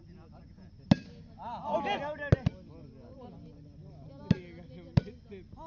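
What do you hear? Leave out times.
A plastic volleyball being hit back and forth in a rally.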